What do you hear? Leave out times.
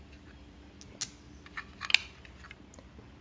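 Small round magnets being pulled off a metal plate and handled.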